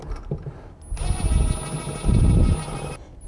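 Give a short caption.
Cordless drill/driver motor whining as it drives the toilet's hold-down screws into a wooden floor.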